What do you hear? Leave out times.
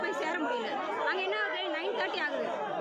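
Speech only: a woman talking, with other voices chattering over and around her.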